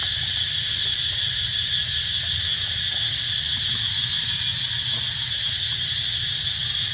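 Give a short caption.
Steady, shrill chorus of insects buzzing on and on with a fast even pulse.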